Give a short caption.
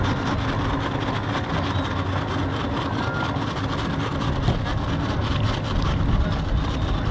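Outboard motor on a center console boat idling along at low speed, a steady low hum.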